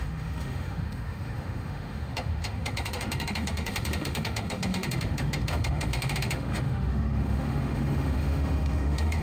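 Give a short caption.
Boat trailer's hand winch being cranked.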